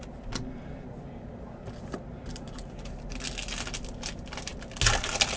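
A foil trading-card pack being crinkled and torn open by hand, in short rustling spells from about three seconds in, loudest near the end.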